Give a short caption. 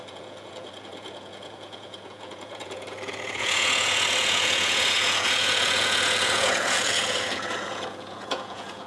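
Bench drill press running with a steady motor hum while its bit bores 20 mm holes through a sapele board. The cutting grows louder in bouts.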